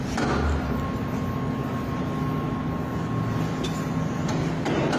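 ecoATM kiosk mechanism working during a phone appraisal: a steady mechanical hum with a faint high whine, and a knock about half a second in and another near the end.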